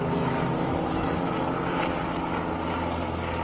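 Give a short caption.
Steady drone of an engine, a continuous even hum with several overtones.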